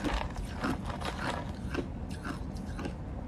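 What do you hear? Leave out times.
Hard, clear ice cubes being crunched between the teeth.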